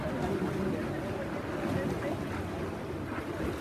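Steady splashing of swimmers racing down their lanes, with indistinct voices, in a large indoor pool hall.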